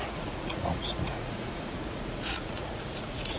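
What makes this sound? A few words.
cow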